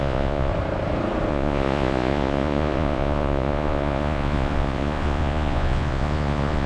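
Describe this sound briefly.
Motorcycle engine running under way through city traffic.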